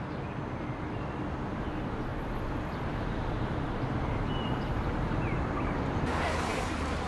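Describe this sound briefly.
Steady hum of distant motorway traffic, slowly growing louder, with a few short high chirps.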